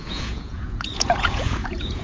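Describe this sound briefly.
A hooked common carp splashing and sloshing at the water's surface, with a few sharp clicks and knocks as a homemade wire hook releaser is worked down the line to free it.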